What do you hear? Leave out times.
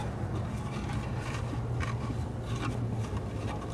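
Burlap sacking rustling and scraping against the wooden hive box as hands spread and tuck it in, with scattered light clicks and a low hum underneath.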